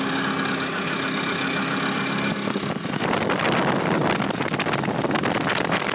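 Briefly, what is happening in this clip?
Restored 1957 Vespa 125's single-cylinder two-stroke engine running as the scooter is ridden, heard from on board.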